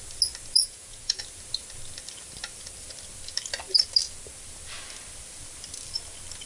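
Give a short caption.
Scattered small clicks and ticks of plastic and small screws being handled as a laptop is taken apart.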